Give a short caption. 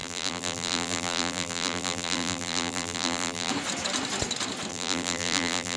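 Vertical form-fill-seal pouch packing machine with a rotary cup filler running steadily: a dense, fast mechanical clatter that keeps an even level throughout.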